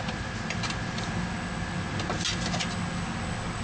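Light scattered clicks and taps of the phone's aluminium-alloy frame against a flat metal plate as it is checked for bending, with one sharper metallic click about two and a half seconds in, over a low steady hum.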